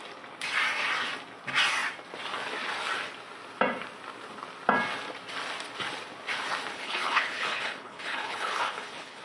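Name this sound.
stirring spoon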